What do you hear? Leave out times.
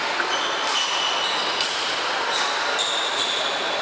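Sneakers squeaking on a wooden badminton court: many short, high squeaks overlapping one another, with sharp clicks of rackets striking the shuttlecock over steady hall noise.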